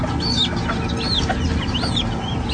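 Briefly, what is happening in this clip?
Young guinea fowl keets and other aviary birds peeping.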